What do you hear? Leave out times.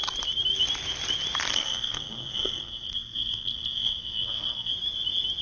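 A dense chorus of frogs calling continuously at one high pitch, the calls blending into a steady shimmering trill.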